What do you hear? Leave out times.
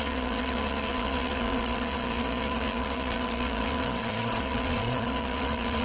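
Tefal semi-automatic espresso machine's pump running with a steady hum while pulling an espresso shot.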